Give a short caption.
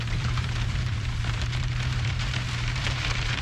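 Heavy rain pouring down on the roof of a pickup truck's covered bed, heard from inside as a dense, uneven hiss that swells and eases, over a steady low hum.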